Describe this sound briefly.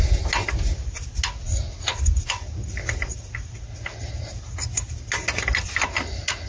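Scattered light clicks and rubbing as a hand unscrews the IPR valve of a 6.0 Powerstroke diesel.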